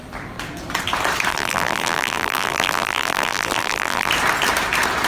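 Audience applauding: many hands clapping together, starting about a second in.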